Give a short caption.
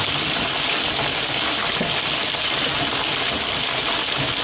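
Masala for chicken roast frying in oil in a pan: a steady sizzle with fine crackles.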